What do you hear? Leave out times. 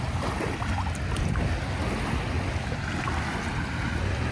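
Ocean surf washing in, with wind buffeting the microphone as a steady low rumble.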